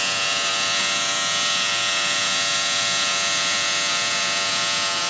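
Tattoo machine buzzing steadily as its needle works ink into the skin of a wrist.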